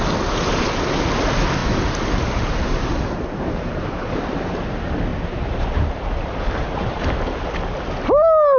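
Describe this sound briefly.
Waves washing and foaming over a rock ledge, with wind on the microphone.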